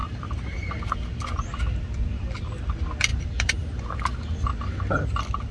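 Screwdriver loosening the terminal screws of a GFI outlet to free its wires: scattered small metal clicks and scrapes over a steady low rumble.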